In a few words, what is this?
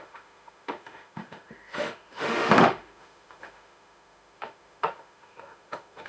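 cordless drill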